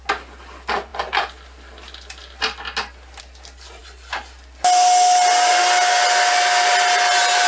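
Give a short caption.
Short wooden knocks and clunks as a board is set and clamped in a homemade wooden leg vise.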